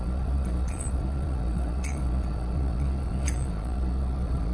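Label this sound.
hand tools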